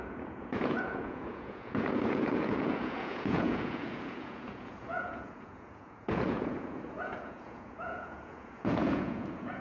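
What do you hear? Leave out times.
Aerial fireworks exploding.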